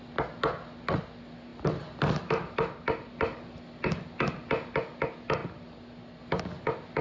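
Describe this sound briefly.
Kitchen knife chopping hard-boiled eggs on a wooden cutting board.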